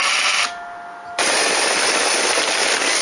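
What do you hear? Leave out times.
Lego 9V train rattling along plastic track: a steady noisy rattle full of rapid clicks.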